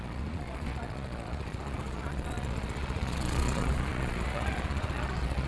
Zhongzheng St., 羅東鎮仁和里 - traditional market
Walking through the traditional market, Traffic Sound
Sony PCM D50+ Soundman OKM II
Luodong Township, Yilan County, Taiwan, 1 July 2014, 10:37